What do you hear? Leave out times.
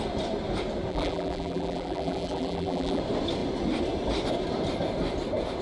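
Passenger coaches of a departing train rolling past, their wheels clicking irregularly over rail joints and points.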